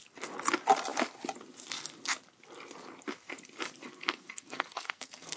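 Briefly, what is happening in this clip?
A person biting into and chewing crunchy food close to the microphone, with many irregular crunches one after another.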